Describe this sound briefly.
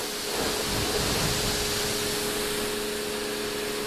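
Electric pressure washer's trigger gun spraying a jet of water over a car to rinse off the wash soap: a steady hiss that swells and fades as the spray sweeps across the glass and roof.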